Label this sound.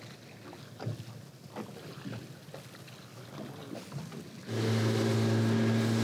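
boat engine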